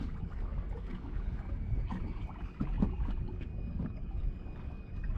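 Small boat under way on choppy water: the outboard motor runs as a steady low rumble, mixed with wind on the microphone.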